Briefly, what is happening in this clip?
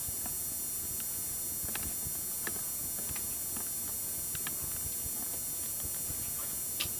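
Footsteps and scattered small clicks and knocks as someone walks through an empty building, over a steady hiss with faint high whine from the camcorder.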